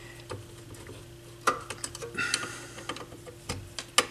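Light clicks, taps and scrapes of hands and a small tool handling parts inside an opened stereo receiver's metal chassis, with the sharpest tap just before the end. A steady low hum runs underneath.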